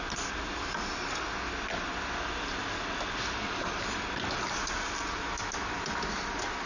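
Scattered metallic clicks and knocks of a long wrench and socket being fitted and worked on a car engine's main crankshaft bolt, the loudest knock near the end.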